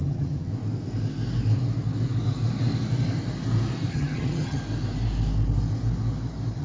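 Steady low background rumble with no speech, swelling deeper briefly about five seconds in.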